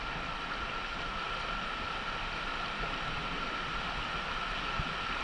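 Mountain stream rushing over rocks and a small cascade: a steady hiss of running water, with a thin, steady high tone above it.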